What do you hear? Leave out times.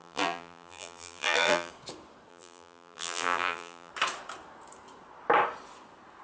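Hard objects being handled on a tabletop: a run of sharp knocks and clattering clinks with short ringing.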